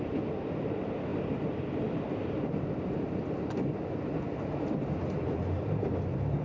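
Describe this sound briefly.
KiHa 185-series diesel express railcar running at speed, heard on board: a steady rumble of engine and wheels on rail, with scattered clicks from the track.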